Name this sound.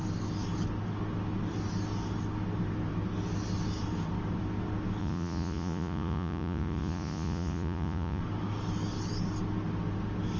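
knife sharpening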